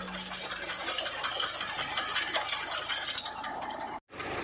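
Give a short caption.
Tractor-drawn potato digger running through the soil: a dense, even clatter of earth and potatoes shaking over its bars.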